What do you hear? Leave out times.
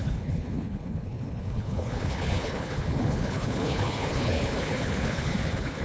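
Wind buffeting the microphone over small waves washing onto the shore, a steady rushing noise with no distinct events.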